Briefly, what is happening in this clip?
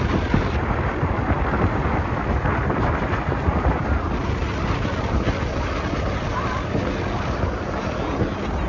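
Wind buffeting the microphone: a loud, steady rumble and hiss that never lets up.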